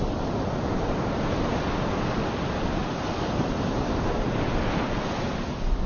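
Small waves breaking and washing up a beach: a steady rush of surf that swells and eases, with some wind on the microphone.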